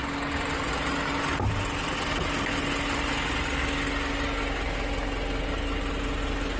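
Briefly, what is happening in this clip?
Isuzu NPR box truck's diesel engine idling steadily.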